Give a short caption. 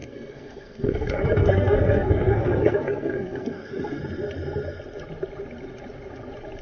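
Heard underwater.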